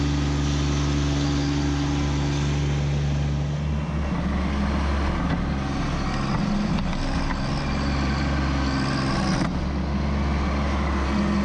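Kubota B2601 compact tractor's three-cylinder diesel engine running steadily at working revs. From about three and a half seconds in its note wavers and shifts as the front loader works the stump bucket into the dirt.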